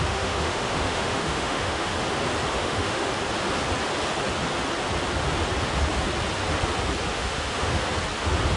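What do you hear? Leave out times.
Kennicott River, a silty glacier-fed river, rushing steadily through whitewater rapids, with an uneven low rumble underneath.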